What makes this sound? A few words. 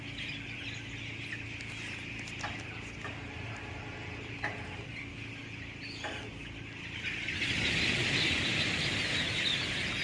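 chicken flock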